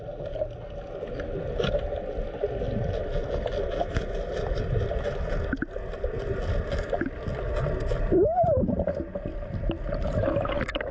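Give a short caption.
Muffled underwater sound.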